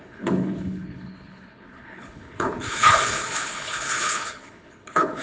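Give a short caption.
Wooden straightedge scraped across a bed of sand-cement mortar, levelling the screed for floor tiles.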